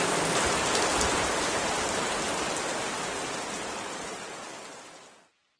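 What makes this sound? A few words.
rain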